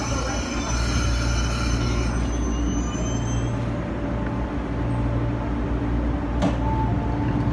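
East Rail Line electric train braking to a stop at a platform, with a steady low rumble and high wheel-and-brake squeal that dies away about three and a half seconds in. Two sharp clunks follow near the end as the doors open.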